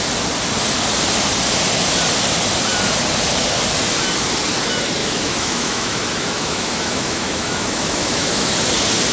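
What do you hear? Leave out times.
Steady rushing noise of wind and sea water streaming along the side of a moving cruise ship.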